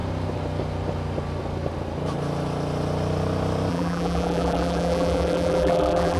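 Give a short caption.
2021 Yamaha MT-07's 689 cc parallel-twin engine through its stock exhaust, pulling under acceleration with rising pitch.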